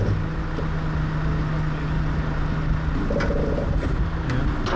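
A vehicle engine idling with a steady low hum, with a few short clicks and knocks in the second half.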